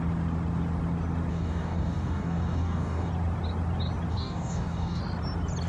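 A steady low engine hum, like a vehicle idling nearby. A few short, high bird chirps come in over it from about halfway through.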